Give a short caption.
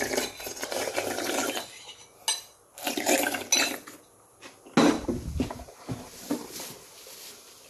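Cutlery clinking and scraping against dishes in irregular bursts while food is eaten, with a few dull thumps.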